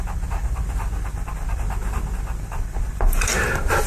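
Pastel pencil scratching on paper in short, light strokes, followed about three seconds in by a few louder brushing scuffs.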